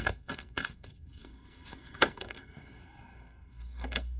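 A deck of oracle cards being shuffled by hand: a run of quick card clicks, then one sharp snap a little after two seconds in. Near the end the cards give a low rumble as they are handled.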